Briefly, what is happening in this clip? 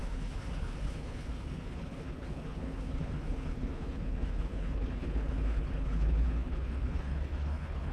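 Outdoor road-traffic ambience: a heavy low rumble that rises and falls.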